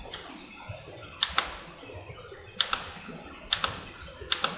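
Computer mouse clicking: four faint double clicks of the button pressing and releasing, about a second apart, as options are picked from drop-down menus.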